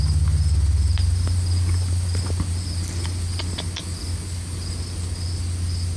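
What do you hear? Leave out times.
Peanuts in the shell clicking together in a hand as an eastern chipmunk takes them: small clusters of light, dry clicks, several times. Underneath runs a steady low hum and a faint pulsing insect chirr.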